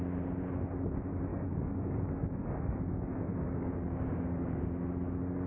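Suzuki Katana motorcycle under way, its engine running at a steady note over a constant rushing noise. The pitch climbs a little near the end as it speeds up slightly.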